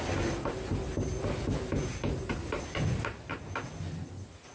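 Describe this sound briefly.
Kindling being handled at a wood-fire hearth.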